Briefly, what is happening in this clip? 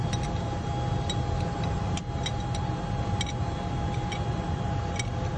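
Steady engine-room drone of running marine diesel machinery: a low rumble with a steady whine over it, and scattered light metallic clicks from a fuel pipe union nut and spanner being handled.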